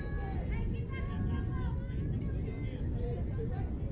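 Spectators' voices calling out and chattering at a softball game, over a steady low rumble.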